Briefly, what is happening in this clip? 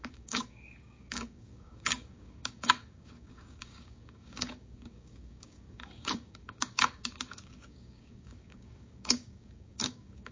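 Thick, ultra-clear slime topped with foam beads being pressed and worked by hand, making irregular sharp clicks and pops in quick clusters with short pauses.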